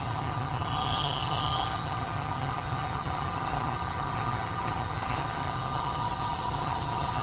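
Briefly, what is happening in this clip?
Freight wagons rumbling past and a DART electric commuter train braking into the platform.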